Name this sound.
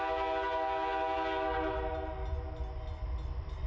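train horn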